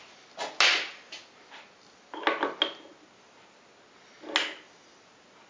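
Metal tools and parts clanking as they are rummaged through and handled: a loud clank about half a second in, a quick run of clinks midway, and one more clank near the end.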